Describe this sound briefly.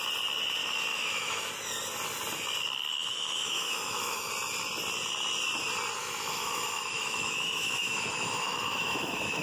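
Handheld electric rotary sander with a 60-grit paper disc running against a wooden boat hull, a steady high whine that wavers slightly in pitch as it grinds the dirty surface off the planks.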